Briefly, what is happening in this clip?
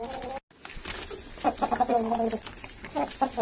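Domestic hens clucking in short, repeated calls while pecking at and tearing lettuce leaves, with quick pecking clicks throughout.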